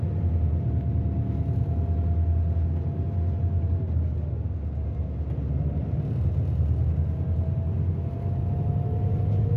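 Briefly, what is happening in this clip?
Volvo B5TL double-deck bus heard from inside on the move.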